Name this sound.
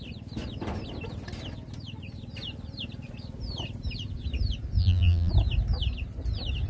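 puppies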